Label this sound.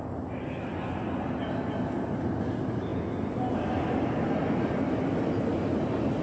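curling stone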